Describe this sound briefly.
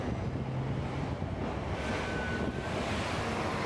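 Hong Kong double-decker tram running along the street, heard from on board: a steady rumble with repeated clicks and rattles from the wheels on the rails.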